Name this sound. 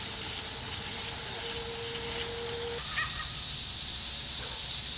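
electric motor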